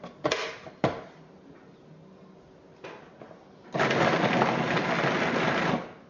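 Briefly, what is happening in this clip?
Plastic lid of a food processor clicking and knocking as it is fitted and locked onto the bowl.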